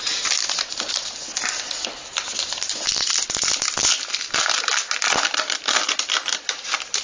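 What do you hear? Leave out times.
The paper wrapper of a Topps Heritage baseball card pack being torn open and crinkled as the cards are pulled out.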